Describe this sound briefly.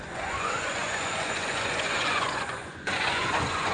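Small DC gear motors of a remote-control cardboard auto rickshaw whining as it drives. The whine rises and falls in pitch as the rickshaw speeds up and slows, several times over, with brief breaks between runs.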